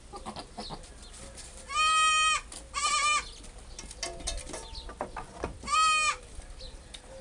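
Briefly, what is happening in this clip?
Goats bleating.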